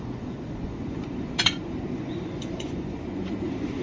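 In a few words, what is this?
cutlery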